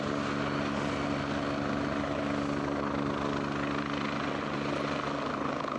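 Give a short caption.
Agusta A109E Power twin-turbine helicopter lifting off and climbing away: a steady rotor beat with a high turbine whine.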